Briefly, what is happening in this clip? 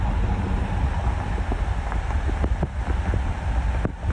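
Wind and road noise rushing in at speed while driving alongside another vehicle, with low buffeting on the microphone.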